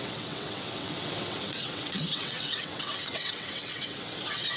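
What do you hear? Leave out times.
Chopped shallots sizzling steadily in oil and vegan butter in a stainless steel saucepan while a metal spoon stirs them.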